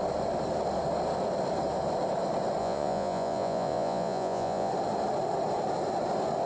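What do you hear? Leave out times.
Propane burner firing a small melting furnace to melt a crucible of silver: a loud, steady roar.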